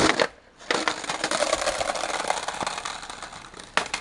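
Skateboard wheels rolling loud over rough paving. The noise cuts off suddenly about half a second in, then comes back about a second in as a rattling roll that slowly fades, with one sharp knock of the board near the end.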